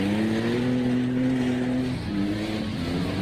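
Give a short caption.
Demolition derby vehicle's engine revving.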